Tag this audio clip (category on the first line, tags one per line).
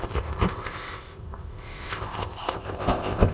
Sound effects > Objects / House appliances
Blue-brand
Blue-Snowball
box
close
foley
open
pizza
pizza-box